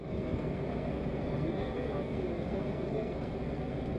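Fire engine's diesel engine idling steadily, with faint voices talking in the background.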